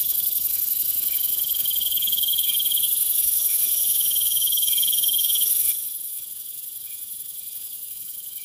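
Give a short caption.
Steady high-pitched chirring of an insect chorus.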